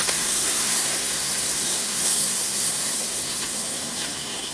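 Milk poured slowly from a measuring cup into a hot frying pan of onion-and-flour roux, making a steady pouring hiss that slowly fades, with a few faint ticks of a plastic spatula stirring.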